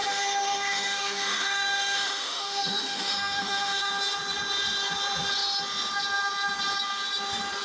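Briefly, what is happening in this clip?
CNC router spindle running with a steady high-pitched whine over a hiss, its bit carving relief detail into a wooden door panel.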